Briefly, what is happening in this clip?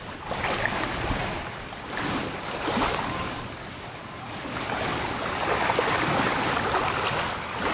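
Small lake waves washing onto the shore.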